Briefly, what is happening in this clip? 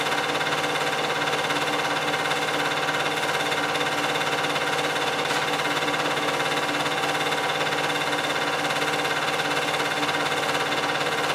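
8mm film projector running steadily, its motor and film transport making a constant mechanical hum with several steady tones. It is the only sound, picked up while the silent film is projected.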